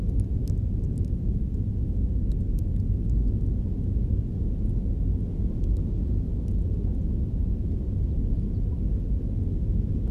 Lithuania, Nemeiksciai, dark grass - dark grass
microphones in dried grass and the sound of roaring waters...
5 April 2012